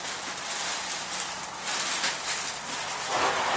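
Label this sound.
stable ambience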